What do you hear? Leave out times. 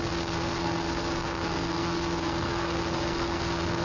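Supercharged Ford engine of a flat-bottom speedboat running under way at a steady speed, loud and unchanging, with a strong steady hum over a constant rush of noise.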